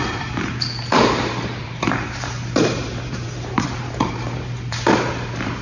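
Tennis balls being struck by rackets and bouncing on an indoor hard court: about eight sharp pops at irregular intervals of half a second to a second, each followed by echo from the large hall. A steady low hum runs underneath.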